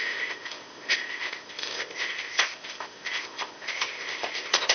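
Rotary telephone dial being wound and spinning back several times, each return a short run of rapid clicks, with a few sharper clicks near the end.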